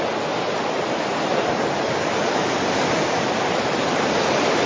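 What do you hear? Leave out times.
Ocean waves breaking heavily on a beach shorebreak.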